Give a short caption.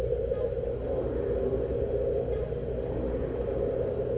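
A floor cushion with a child sitting on it, pushed round and round on a wooden floor, making a steady rubbing whir.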